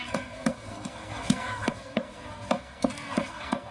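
Knife blade knocking on a wooden chopping board while a whole fish is cleaned: about nine sharp strokes at an uneven pace.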